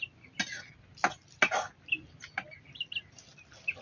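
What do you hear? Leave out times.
A metal spatula clicking and scraping against a steel kadai at intervals.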